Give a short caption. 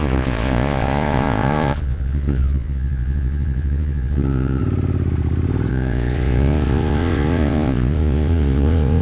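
2017 Suzuki SV650's 645 cc V-twin engine through its stock exhaust, ridden on the road and accelerating through the gears. The engine note rises again and again, dropping back at each upshift.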